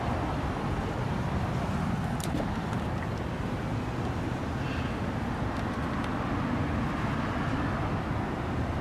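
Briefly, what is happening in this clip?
Steady background noise with a low engine hum, broken by a few sharp clicks and knocks.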